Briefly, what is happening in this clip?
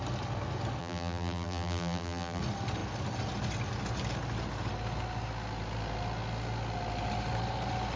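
Kubota M8540 tractor's diesel engine running steadily under load as it pulls a rotary tiller through dry soil, a constant low drone with a faint whine above it.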